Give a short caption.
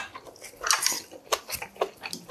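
Close-miked eating.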